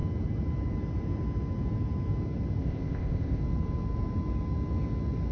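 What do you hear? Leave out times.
COMAC C919's CFM LEAP-1C turbofan engines at takeoff thrust, heard from the cabin beside the wing through the takeoff roll, liftoff and climb-out. A loud, steady rumble carries a thin, high, steady whine.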